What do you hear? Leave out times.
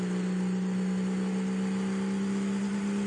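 1985 Dodge diesel pickup pulling a sled at full throttle.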